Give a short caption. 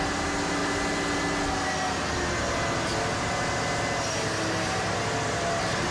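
Fire-brigade mobile crane truck's diesel engine running at steady raised revs to work the crane.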